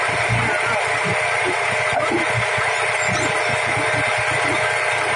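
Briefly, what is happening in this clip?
Truck tractor's engine idling steadily, with a few sharp knocks over it.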